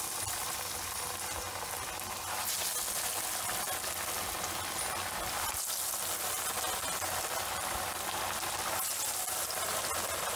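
Masala vada patties deep-frying in hot oil with a steady sizzle. The sizzle flares louder each time another patty is slipped into the oil, about every three seconds.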